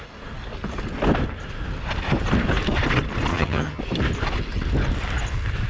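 Rocky Mountain Altitude mountain bike descending dusty, rocky singletrack. Tyres rumble over dirt and rock, the bike gives many short irregular rattles and knocks, and wind buffets the microphone.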